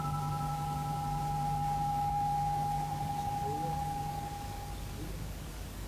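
Sustained electric guitar notes held in long, steady tones. The main note swells about two seconds in, then the notes fade away about five seconds in over a low hum.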